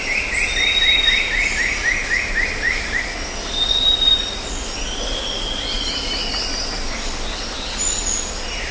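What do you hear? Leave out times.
Several birds singing over a steady low hum.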